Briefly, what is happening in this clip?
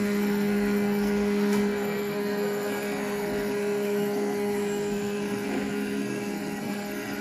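Roborock S5 robot vacuum running on carpet.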